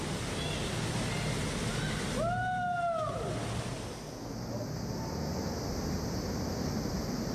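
Small cave waterfall pouring into a pool, a steady loud rush of water that turns duller about halfway through. About two and a half seconds in, a person gives one drawn-out shout that rises and falls.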